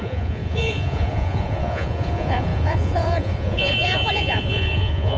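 People talking over a steady low rumble, with a brief steady high tone about three and a half seconds in.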